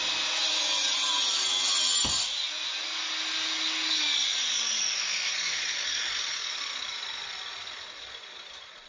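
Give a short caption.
Angle grinder with a diamond disc cutting a groove into a wall.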